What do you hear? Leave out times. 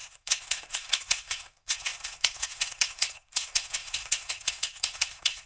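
Manual typewriter typing in fast runs of key strikes, broken by short pauses.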